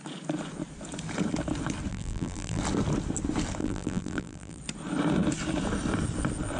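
Handling noise from a baitcasting reel and rod being worked by hand: irregular clicks, knocks and rustling, over a low rumble that comes in about half a second in.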